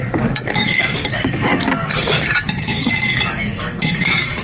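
Metal spoon and fork clinking and scraping against a ceramic plate in a run of short sharp clicks, with the mouth sounds of eating noodles between.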